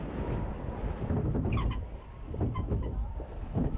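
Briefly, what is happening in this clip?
Mack Rides log flume boat being carried up a mechanical lift: a continuous clattering rumble made of many small clicks, with a steady hum running under it.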